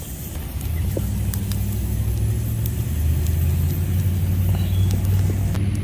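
Low, steady engine hum of a motor running somewhere near, building about a second in and holding steady, with a few faint clicks over it.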